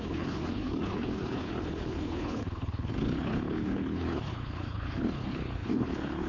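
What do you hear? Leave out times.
Off-road dirt bike engine running hard on a trail, its pitch rising and falling again and again as the throttle is opened and closed.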